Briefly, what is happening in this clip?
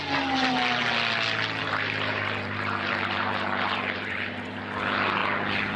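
Propeller airplane engine droning.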